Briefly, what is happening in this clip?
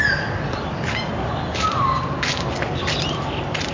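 Birds calling outdoors: scattered short chirps.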